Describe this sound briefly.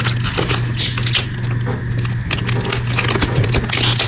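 Foil booster-pack wrapper of Pokémon cards being torn open by hand, crackling and crinkling.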